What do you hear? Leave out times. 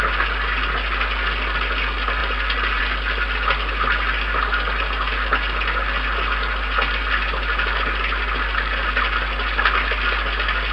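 Steady electrical hum and hiss from a security camera's microphone, with faint scattered ticks.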